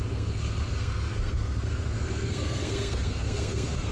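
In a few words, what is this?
motorcycle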